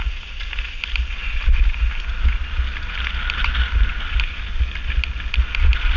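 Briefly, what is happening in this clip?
Mountain bike riding a gravel forest trail: steady tyre noise on the gravel and the bike rattling over bumps, with wind rumbling on the microphone. Three louder rumbling stretches.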